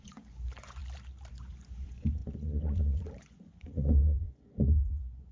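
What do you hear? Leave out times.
Kayak paddling: the paddle blades dip and splash with water dripping between strokes. Irregular loud low thumps and rumbles come and go throughout.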